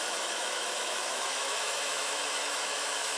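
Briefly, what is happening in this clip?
Several small OS model engines of a 1:10 Dornier Do X RC flying boat running together on the ground, a steady buzzing drone.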